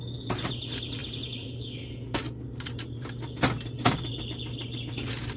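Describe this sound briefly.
A hand handling baked pastries on a parchment-lined baking tray: scattered soft taps, rustles and clicks over a steady low hum.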